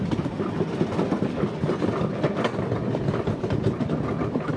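Miniature railway train running along the track: a steady rumble from the wheels, with many rapid clicks.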